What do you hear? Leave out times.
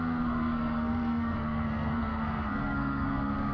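Ducati Streetfighter V4's 1103 cc V4 engine heard from onboard at track pace. The engine note glides up and down through acceleration and braking, with a few abrupt pitch steps at gear changes.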